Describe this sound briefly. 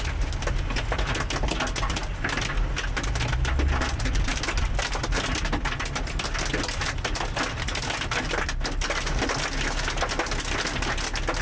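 Hail and rain pelting a car's windshield and roof, heard from inside the cabin as a dense, continuous rattle of small hits.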